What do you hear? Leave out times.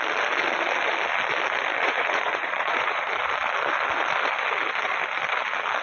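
Heavy monsoon rain pouring onto a concrete rooftop terrace and pattering on the umbrella overhead, a dense steady hiss.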